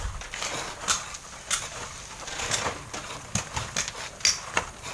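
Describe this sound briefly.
Scattered, irregular sharp clicks and knocks from bamboo poles scraping and prying at stone and packed sand on a cliff face, with small stones knocking as they come loose.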